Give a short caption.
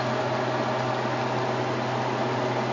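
Food frying in a stainless pan, a steady sizzle over a low constant hum, with a few light clicks and knocks from utensils.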